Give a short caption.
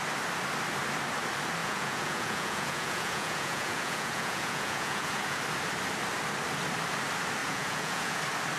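Heavy rain pouring steadily in a downpour.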